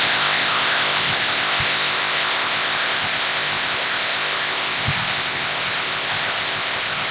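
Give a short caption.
Steady rain falling in a thunderstorm: an even, unbroken hiss.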